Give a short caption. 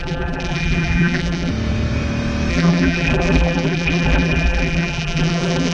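Quad ATV engine running steadily under way, with wind rushing over the microphone.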